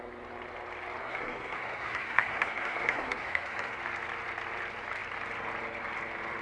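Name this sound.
applause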